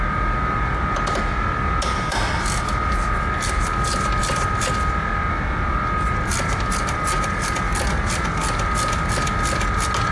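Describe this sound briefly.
Small clicks and taps of plastic and metal parts being handled and fitted in a car's engine bay as the cooling fan control module is reinstalled.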